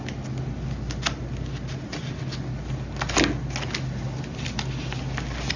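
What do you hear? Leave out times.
Clear plastic binder sleeves crinkling and rustling as the pages of a ring binder of photocards are turned and cards handled, with scattered crackles and a few louder clicks. A faint steady low hum runs underneath.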